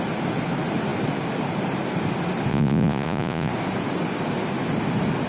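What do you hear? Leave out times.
Waterfall cascading over rock ledges into a pool: a steady, even rush of falling water.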